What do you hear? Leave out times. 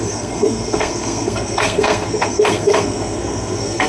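A marker writing on a whiteboard: a run of short, irregular scratching strokes as letters are written.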